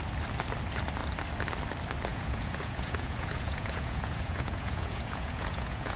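Steady patter of light rain on wet pavement, a constant hiss dotted with small irregular splashes and drips of water.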